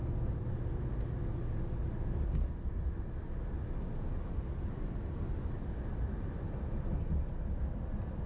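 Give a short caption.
Scania R500 truck cruising at motorway speed, heard from inside the cab: a steady engine drone with tyre and road noise.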